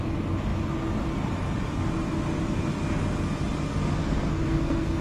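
Steady urban street background: a constant low mechanical drone with a faint steady hum, like distant traffic and building machinery.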